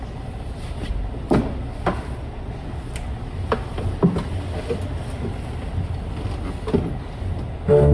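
Scattered wooden knocks and thumps at an organ console as socked feet move onto the wooden pedalboard, the sharpest about one and a half seconds in. Near the end the organ starts playing, with sustained notes over a low pedal bass.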